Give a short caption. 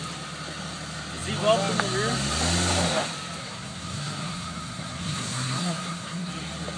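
Jeep Cherokee XJ engine revving again and again under load as it tries to climb a muddy creek-bed ledge.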